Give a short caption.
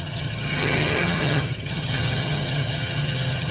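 Vintage pickup drag truck's engine idling loudly and steadily.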